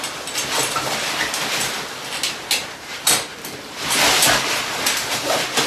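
Fabric shower curtain liner rustling as it is hooked onto metal shower curtain hooks on a rod, with scattered light metal clicks and one sharper click about halfway through.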